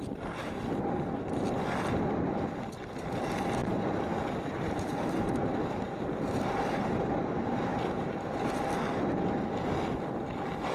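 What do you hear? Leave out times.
Wind rushing over the camera microphone and skis scraping and chattering over packed snow during a fast downhill run, with a faint steady whine underneath.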